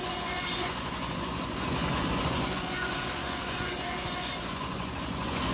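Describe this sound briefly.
Homemade band sawmill running while teak boards are fed through its blade: a steady machine drone with the blade cutting wood.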